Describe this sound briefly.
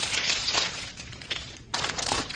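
Clear plastic bag crinkling as it is handled, opened to get at the small bags of diamond-painting drills inside.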